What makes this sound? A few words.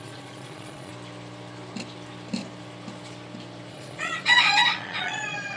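rooster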